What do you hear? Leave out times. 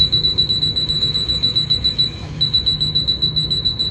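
Built-in oven's touch control beeping in a rapid run of short high beeps, with two brief pauses, as its timer is stepped up to 50 minutes. Before the beeps come a few sharp knocks and clunks over a low steady hum.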